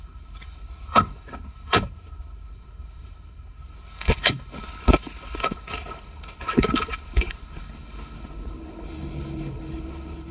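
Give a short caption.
Hands handling fittings inside a car: a scattered series of sharp clicks, knocks and light rattles as panels and plastic parts are set in place.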